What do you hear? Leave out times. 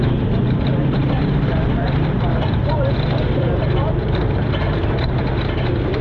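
Winged 360 sprint car's V8 engine running steadily at low revs as the car rolls around the dirt track, heard close up from the cockpit.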